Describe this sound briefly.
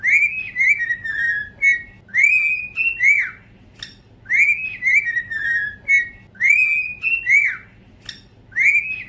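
Two cockatiels whistling a duet.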